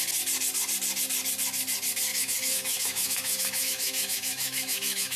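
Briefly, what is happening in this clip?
Hand sanding the metal body of a tin oil lamp with 400-grit wet-and-dry sandpaper: rapid, continuous back-and-forth rubbing strokes.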